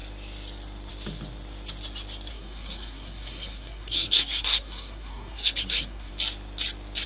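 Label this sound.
model kit parts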